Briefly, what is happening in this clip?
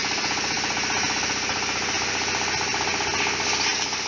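Hammer mill running steadily while grinding chipped cinnamon bark, a loud continuous mechanical noise with rattling. Its tone shifts abruptly a few times.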